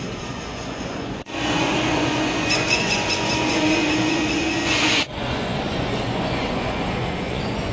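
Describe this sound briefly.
Shopping-mall interior ambience: a steady background wash of air handling, footsteps and distant activity.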